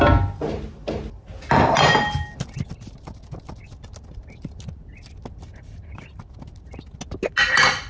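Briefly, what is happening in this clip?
Kitchenware clattering.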